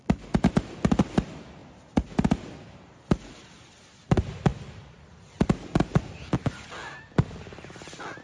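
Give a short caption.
Consumer fireworks going off.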